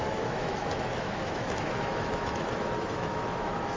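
MTH model train running along the layout's track, heard through a steady din with scattered small clicks.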